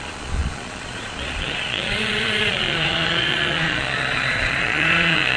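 A distant motor engine fades in about one and a half seconds in and keeps running, its pitch wavering slowly up and down, over a low steady rumble. A brief thump comes about half a second in.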